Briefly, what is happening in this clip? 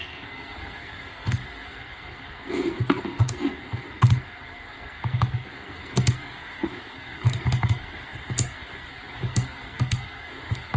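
Keys of a TI-84 Plus CE graphing calculator being pressed one after another.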